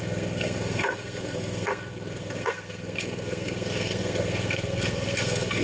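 Three sharp impacts, a little under a second apart, over the steady low hum of an idling engine.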